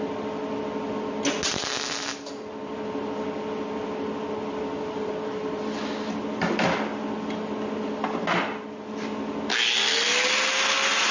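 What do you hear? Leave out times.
Angle grinder with a thin cutting wheel running with a steady whine, touching the metal briefly a few times.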